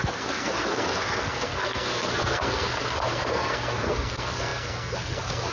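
Small waves lapping and gurgling at the shore, with light splashes from feet wading into shallow water, over a faint steady low hum.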